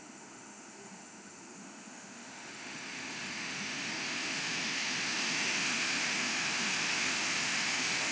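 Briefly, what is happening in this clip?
LNER K4 steam locomotive 61994 blowing off steam with a hiss.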